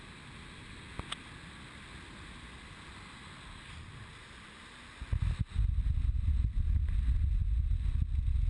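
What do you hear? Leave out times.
Wind rushing over the microphone of a bike-mounted camera during a road bike descent, a steady hiss of moving air.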